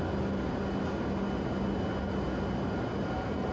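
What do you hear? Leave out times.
W7-series shinkansen train standing at the platform, its onboard equipment giving a steady whirring hum with a low drone and faint high tones.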